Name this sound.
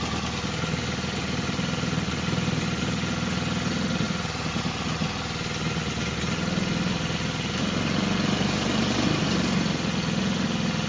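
small engine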